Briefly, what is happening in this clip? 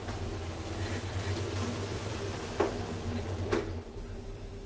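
DEVE up-side-down telescopic hydraulic elevator travelling, its pump motor and hydraulics humming steadily.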